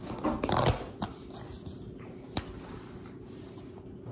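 A cardboard advent calendar door is torn open: one short, loud rip of card just under a second in. A couple of light clicks follow as the card is handled.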